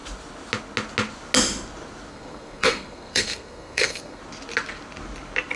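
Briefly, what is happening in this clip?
Kitchen blowtorch hissing steadily over sugar on crème brûlée, with small crackles as the sugar caramelises.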